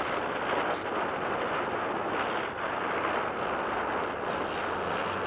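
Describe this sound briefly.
Ground spinner fireworks (chakri) whirling on the ground and spraying sparks, with a steady hiss that holds at the same level throughout.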